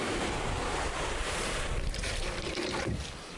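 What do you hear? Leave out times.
Ocean surf breaking and washing ashore in slow, repeated swells, with wind buffeting the microphone.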